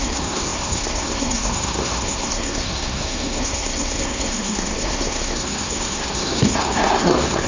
brandenburg/havel, kirchmöser, nordring: garden - the city, the country & me: garden by night
crickets, overhead crane of a track construction company and freight trains in the distance
the city, the country & me: august 23, 2016
23 August, 23:30